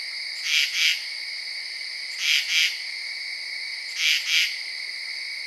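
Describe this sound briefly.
Night-time insect chorus.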